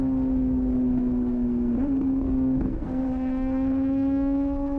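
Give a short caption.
Suzuki GSX-R1000's inline-four engine under way.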